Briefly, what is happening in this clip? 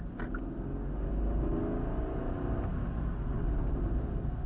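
Car engine and road rumble heard from inside the car through a dashcam.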